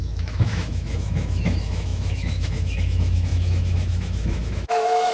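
Stiff scrub brush rubbing quickly back and forth over oven cleaner on a fibreglass boat hull, scrubbing to lift a painted-on boat name. Near the end the scrubbing stops abruptly and a steady two-pitched tone takes over.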